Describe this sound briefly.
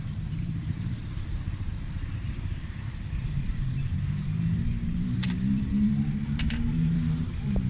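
Sharp clicks and a crack of hard ballast stone knocking and snapping as it is pressed and broken by hand.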